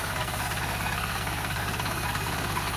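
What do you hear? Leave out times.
Walk-behind two-row reaper binder (model 4K-50) with its engine running steadily under load as it cuts and binds wheat.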